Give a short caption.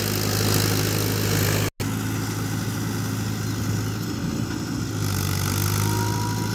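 Mahindra Yuvo 575 4WD tractor's diesel engine running steadily as it pulls a rotary tiller through flooded paddy mud.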